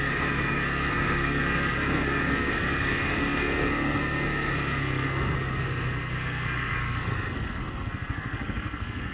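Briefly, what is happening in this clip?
Honda CRF250 Rally's single-cylinder engine running as the bike rides a gravel forest track, with tyre and road noise.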